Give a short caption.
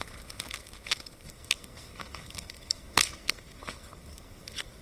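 Green husk leaves being torn off an ear of corn by hand: irregular crisp tearing and crackling snaps.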